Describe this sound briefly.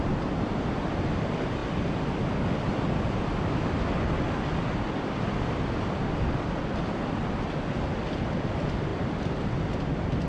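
Ocean surf breaking and washing over rocks and sand in a steady rush, with wind buffeting the microphone.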